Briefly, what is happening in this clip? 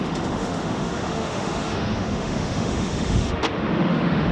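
Strong wind buffeting the microphone over the steady rush of rough surf, with a few light knocks and clinks from cookware.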